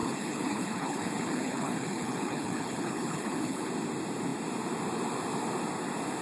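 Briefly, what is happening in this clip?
Storm-surge surf breaking offshore and washing up a sandy beach.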